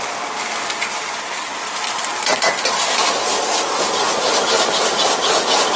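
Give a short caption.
Egg fried rice sizzling in a wok over a high gas flame while a metal spatula scrapes and stirs it, with a steady hiss throughout.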